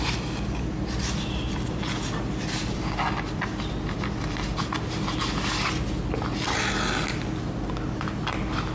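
Handling noise from hand-sewing on a paper practice sheet: a needle pushed through a punched hole and the thread drawn through, with soft paper rustles, scrapes and small clicks coming in short spells, over a steady low hum.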